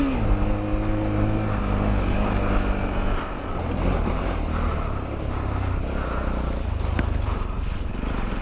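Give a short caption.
Sinnis Terrain 125 motorcycle's single-cylinder 125 cc engine pulling as the bike is ridden off-road.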